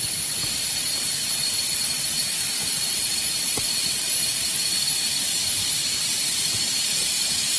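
A chorus of forest insects making a steady, high, even hiss with a thin unbroken whine running through it.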